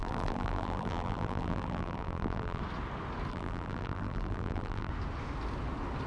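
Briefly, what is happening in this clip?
Riding noise from a camera on a moving bicycle: steady wind and road rumble, with city car traffic.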